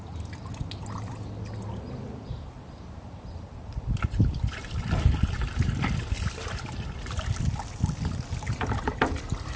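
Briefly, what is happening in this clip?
Water spurting and splashing from a homemade water ram pump into a drum, with occasional sharp knocks, as the pump is worked by hand because it won't cycle on its own.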